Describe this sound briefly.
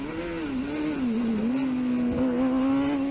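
Suzuki GSX-R750 inline-four motorcycle engine in a Crosskart, heard onboard, screaming at high revs on the straight.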